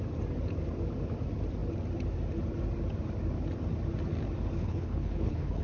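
Motorboat under way: a steady low engine rumble mixed with wind and water noise.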